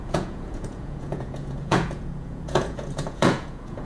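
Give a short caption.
Plastic control-panel components (relay bases and terminals) snapping onto a metal DIN rail: about fifteen sharp clicks at irregular intervals, some louder than others.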